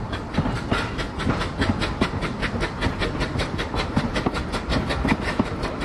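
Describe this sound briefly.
Vale of Rheidol 2-6-2T narrow-gauge steam tank locomotive and its coaches running past, the wheels clattering in a fast, regular rhythm.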